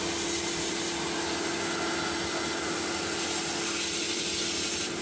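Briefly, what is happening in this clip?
Electric dust cleaner running.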